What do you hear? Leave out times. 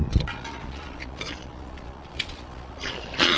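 A newly installed frost-free sillcock is opened.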